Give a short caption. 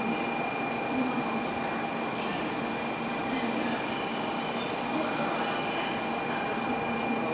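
Shinkansen platform ambience under the station roof: a steady din with the murmur of waiting passengers and a steady high-pitched tone.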